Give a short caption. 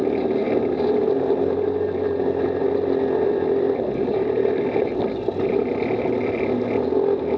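Off-road buggy engine running steadily while driving over rough, muddy ground, heard from a camera mounted on the buggy, the engine pitch rising and falling a little with the throttle.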